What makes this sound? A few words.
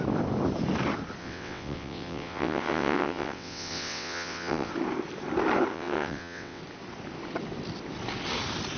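wind noise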